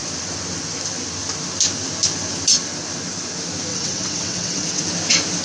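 Steady low room hum with a few short, sharp clicks: three in quick succession a little over one and a half seconds in, and another near the end.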